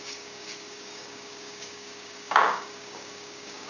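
Sliced leeks frying quietly in a pan, with a few faint ticks of a pepper grinder early on. About two and a half seconds in comes a short loud rasp, and near the end the pan is shaken on the gas hob, the leeks sliding and sizzling loudly.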